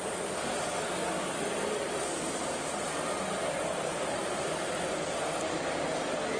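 Turbine-driven gauge 1 live-steam model locomotive of the LMS Turbomotive running along the track: a steady rushing noise from its steam turbine and wheels on the rails. A thin, steady high whine joins in about six and a half seconds in.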